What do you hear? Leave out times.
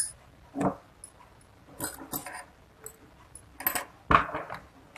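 A stack of bangles clinking and jingling against each other as they are slid onto a wrist and settled, in scattered clinks with soft hand rustling between.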